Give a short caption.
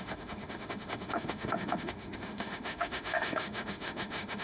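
Stiff bristle brush scrubbing oil paint onto a paper panel with scratchy strokes.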